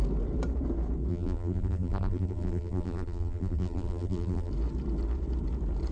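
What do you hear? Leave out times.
Steady low wind rumble buffeting the microphone of a camera mounted on a moving bicycle, mixed with the rolling noise of its tyres on asphalt, with a few faint ticks.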